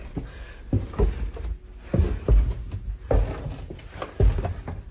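Slow footsteps, about one step a second, each a sharp thud.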